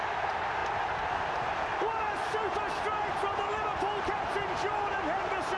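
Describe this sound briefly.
Large football stadium crowd singing and chanting loudly together in celebration after a goal, a dense mass of many voices with scattered sharp claps.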